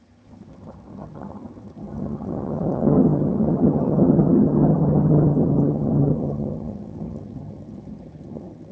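A low rumbling noise that builds from about half a second in, is loudest in the middle, and slowly dies away.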